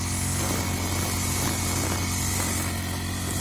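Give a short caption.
Backpack brush cutter engine running steadily at cutting speed while its cutting head swings through tall grass.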